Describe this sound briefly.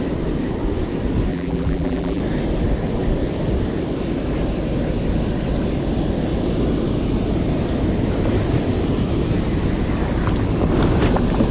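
Steady wind buffeting the microphone over the wash of sea surf around a small boat.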